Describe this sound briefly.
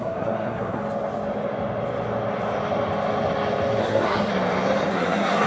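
An engine droning steadily, with a low hum and a higher held tone, growing gradually louder as it approaches.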